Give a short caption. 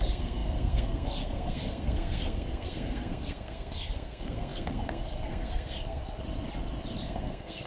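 Birds at a feeder.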